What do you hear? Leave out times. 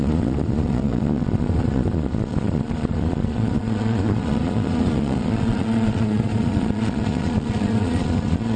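DJI Phantom 2 quadcopter's motors and propellers running with a loud, steady hum, heard up close from the camera mounted on the drone. Its pitch wavers slightly as the drone manoeuvres.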